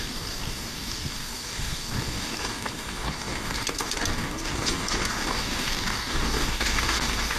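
Wind rushing over the microphone and tyre rumble of an e-mountain bike rolling fast over a grassy, then gravel track, with a brief run of rattling clicks about halfway through.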